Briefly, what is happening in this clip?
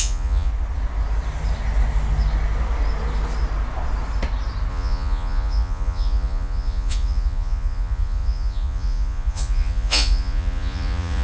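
A low steady rumble, with faint bird chirps and a few sharp clicks.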